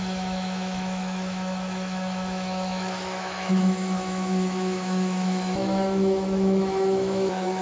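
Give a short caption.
Power sanders running on the painted steel panels of a fire-truck cab, a steady motor whine that shifts in pitch several times.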